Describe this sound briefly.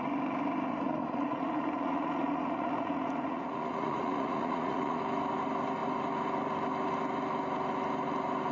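Motorcycle engine running at a steady cruise, heard from the rider's seat over a constant rush of wind and road noise.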